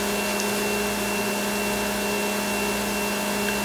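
Steady low electrical hum with a faint high whine above it: the recording's background room tone.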